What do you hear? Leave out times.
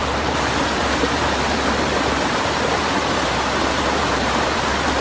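Steady rush of water tumbling over rocks in a cascading stream.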